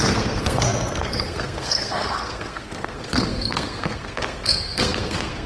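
A basketball is bounced several times on a hardwood gym floor, with short high squeaks of sneakers on the court in between.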